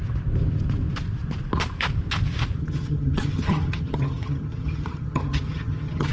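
Tennis players' footsteps and shoe scuffs on a clay court, with a few sharp knocks from the tennis ball, the loudest about one and a half seconds in. A steady low rumble sits underneath.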